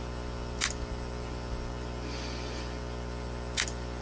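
Two sharp computer-mouse clicks about three seconds apart, over a steady low electrical hum.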